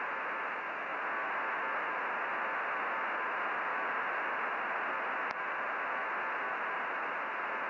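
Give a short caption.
Radio receiver hiss from a ham transceiver tuned to the HuskySat-1 satellite's downlink, cut off above about 3 kHz.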